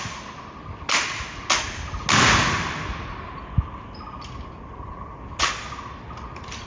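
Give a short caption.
Honor guard drill: about a dozen sharp, echoing strikes of rifles and boots at irregular intervals.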